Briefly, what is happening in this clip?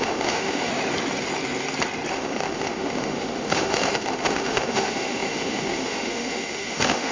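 A bicycle being ridden.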